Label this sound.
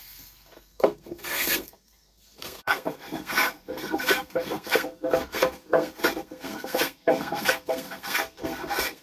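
hand saw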